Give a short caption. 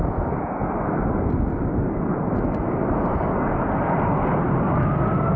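Airbus A380 on landing approach passing low overhead, its four Rolls-Royce Trent 900 turbofans making a broad rushing roar.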